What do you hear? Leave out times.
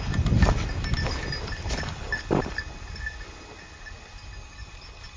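Small metal bell tinkling on and off.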